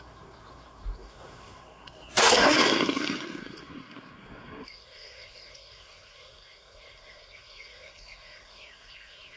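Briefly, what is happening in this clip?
Rifle shots.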